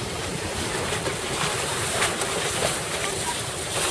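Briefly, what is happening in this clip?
Wind buffeting the microphone over choppy sea.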